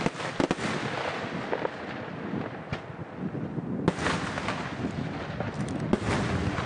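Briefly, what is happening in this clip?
Aerial firework shells bursting: many sharp bangs in quick succession over a continuous noisy din of echoing reports.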